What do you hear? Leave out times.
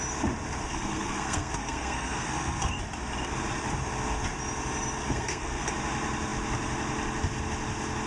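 Diesel engine of a Crane Carrier rear-load garbage truck with a Leach 2R-II packer body running steadily, with scattered knocks and bangs as wheeled trash carts are tipped into the hopper.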